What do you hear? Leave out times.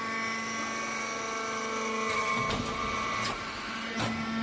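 Hydraulic salt block press running: a steady machine hum with repeated sharp knocks and clanks as the press works.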